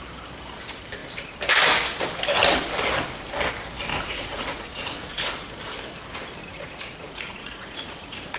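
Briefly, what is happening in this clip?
Spoons clinking and scraping against plates and bowls during a meal: scattered light clinks and taps, irregular and intermittent.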